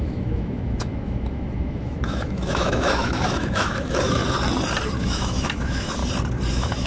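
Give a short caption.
Staedtler hand-cranked desk pencil sharpener.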